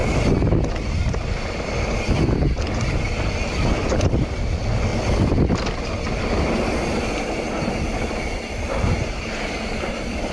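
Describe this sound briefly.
Mountain bike descending a dirt trail: wind rushing over the action camera's microphone, with the tyres rolling on dirt and the bike rattling over bumps in frequent short knocks.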